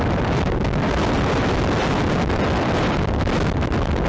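Thunderstorm wind blasting the nest camera's microphone: a steady, dense rush of noise with a heavy low rumble.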